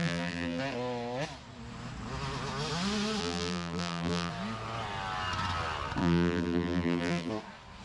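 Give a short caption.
Small dirt bike engines revving up and down as youth riders pass on a trail, about five passes in turn, each a burst of quickly rising and falling revs as the throttle is worked.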